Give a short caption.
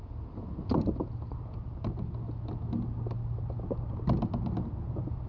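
Knocks and clicks of gear being handled in a plastic kayak.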